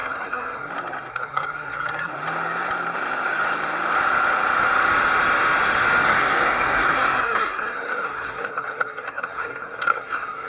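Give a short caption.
Figure-8 race car's engine heard from a camera on its hood, the revs rising and falling again and again at low speed, with rattling and two longer stretches of louder rushing noise.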